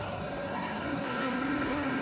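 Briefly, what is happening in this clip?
CNC wood lathe machining a square wooden blank: steady machine noise.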